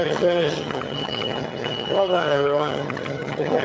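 Voices talking and calling out, with a faint, steady high tone for a couple of seconds in the middle.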